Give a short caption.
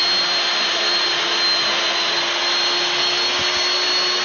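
RIDGID B-500 pipe beveling machine running steadily at full speed with a high motor whine.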